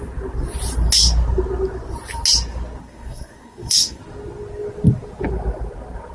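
MGN15 steel linear guide rails and carriage blocks being handled: three sharp metallic clacks about a second and a half apart, then a softer dull knock near the end.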